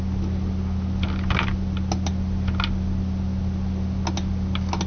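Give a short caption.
Irregular clicks and taps of a computer keyboard and mouse, over a steady low electrical hum.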